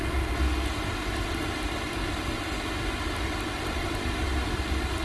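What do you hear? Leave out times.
Steady low drone of background machinery with an electrical hum running through it, and faint taps of keyboard typing.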